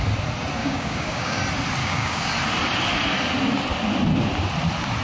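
Surf breaking on rocks, a steady rush, with wind buffeting the microphone in low, gusty rumbles.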